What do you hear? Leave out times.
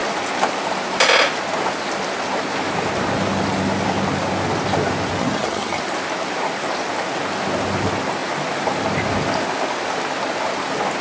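Steady rain falling, an even hiss throughout.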